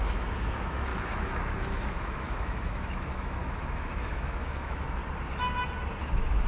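Steady hum of town traffic, with one short car horn toot about five and a half seconds in.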